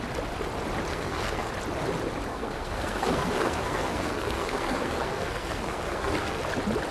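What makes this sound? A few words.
stream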